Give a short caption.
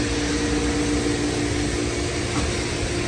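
Steady machine hum with a low rumble.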